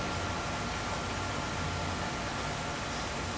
Ln., Fuying Rd., Xinzhuang Dist. - Small alley
Small alley, Sound from Factory, Traffic Sound
Zoom H4n +Rode NT4